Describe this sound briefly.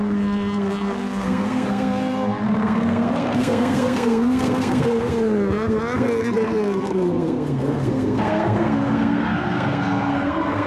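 Drift car engines revving up and falling off again and again as the cars slide, over a continuous tyre squeal from the skidding tyres.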